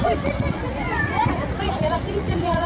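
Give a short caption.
Children's voices calling out across an outdoor football pitch, with the sharp knocks of footballs being kicked a few times.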